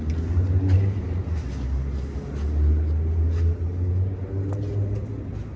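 Low, uneven rumble of a motor vehicle's engine passing on the street, loudest about a second and two and a half seconds in.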